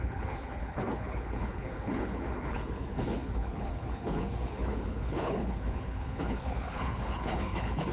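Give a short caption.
Electric passenger train running at speed, heard from inside the carriage: a steady low rumble with the wheels clicking over rail joints again and again.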